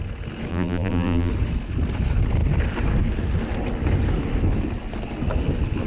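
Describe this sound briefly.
Mountain bike descending a dirt and gravel trail: tyres rumbling and crunching and the bike rattling over bumps, under heavy wind buffeting on the action camera's microphone.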